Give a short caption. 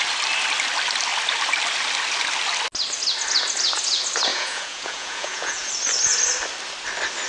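Forest ambience on a wet trail: a steady background hiss.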